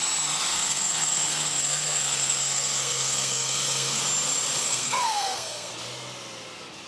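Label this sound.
tractor engine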